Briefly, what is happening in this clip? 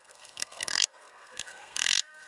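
Hammer driving nails into a plywood frame.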